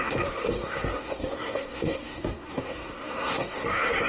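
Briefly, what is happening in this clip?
Wooden spoon stirring a thick mix of ground almonds, sugar and raw eggs in a stainless steel bowl, with many quick knocks and scrapes against the metal sides.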